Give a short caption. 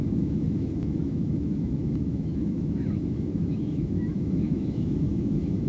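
Steady low rumble of a Boeing 737-700 in climb, heard from inside the passenger cabin: the CFM56-7B engines and the airflow over the fuselage.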